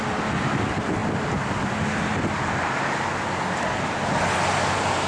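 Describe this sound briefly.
Steady road traffic noise with a low engine hum throughout, swelling gently now and then.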